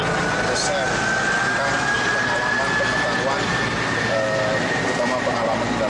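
A turbine engine running steadily on an airfield apron, its thin whine slowly rising in pitch, with faint voices in the background.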